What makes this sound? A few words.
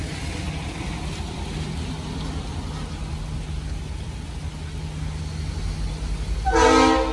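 train horn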